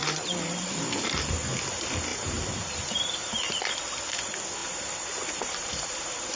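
A steady, high-pitched insect chorus runs throughout, while an African bush elephant feeds at close range, rustling leafy branches. Its feeding gives a few low thumps in the first half, and sharp snaps at about three and a half and five and a half seconds in.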